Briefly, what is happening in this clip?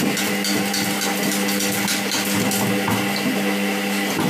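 Front-loading washing machine running with a steady motor hum as its drum turns, while a small dog's claws tap and scratch over and over on the glass door.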